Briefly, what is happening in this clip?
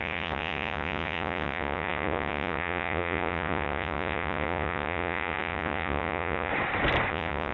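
Wind rushing over the microphone of a camera mounted on a road bike moving at race speed, mixed with tyre and road rumble.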